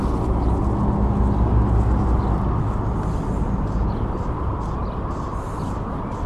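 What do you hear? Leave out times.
Fast river water rushing steadily.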